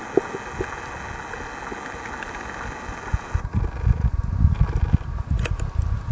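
Underwater sound picked up through a camera's waterproof housing on a reef. It starts as a steady crackling hiss, then about three and a half seconds in gives way to low rumbling surges and knocks of water moving against the housing.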